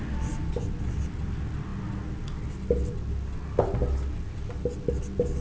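Marker pen writing on a whiteboard: short scratchy strokes and small taps as digits are written, over a low steady hum.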